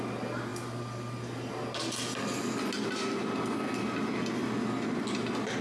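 A few light clicks and clinks of small items being handled, a cluster about two seconds in and several more near the end, over a steady low hum.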